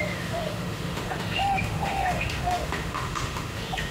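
Birds calling: a run of short, arched notes, about two a second, over a steady low hum, with a few light clicks as the green papaya is peeled.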